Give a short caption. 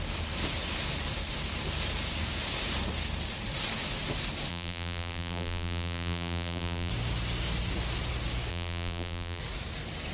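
Heavy rain falling on the windshield and roof of a 2006 Ford Freestar minivan, heard from inside the cabin, mixed with a low rumble of tyres on the flooded highway and wind.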